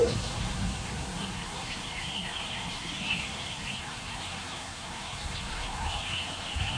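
Small birds chirping and twittering, many short high calls, over a low, uneven rumble.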